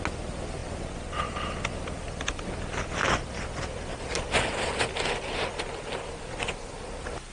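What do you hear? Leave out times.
Camp gear and cooking things being handled and moved about.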